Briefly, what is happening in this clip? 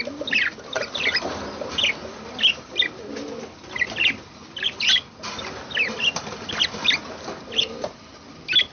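A group of budgerigars chattering in their mating calls: dense, quick high chirps and warbles overlapping each other.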